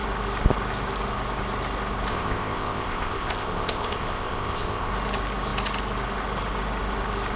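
A steady low electrical hum with a thin steady whine above it, broken by a few sharp clicks just after the start and about half a second in, and scattered faint ticks.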